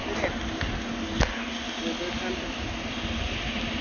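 Pipe-threading lathe running with a steady hum, and one sharp knock about one and a half seconds in.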